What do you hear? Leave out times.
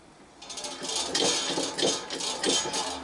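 Hydraulic shop press being worked to press a bearing onto a steel spindle: rapid, irregular metallic clicking and clatter in two long spells.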